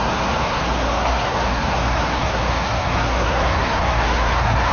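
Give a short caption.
Steady woodland ambience.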